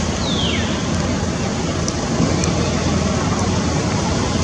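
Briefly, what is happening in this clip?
Steady rushing outdoor background noise, with four short high calls that each fall in pitch.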